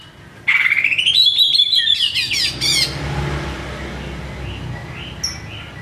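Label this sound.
leafbird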